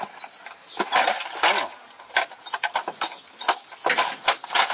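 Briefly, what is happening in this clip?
Metal hand tools clinking and clattering as they are picked through in a toolbox.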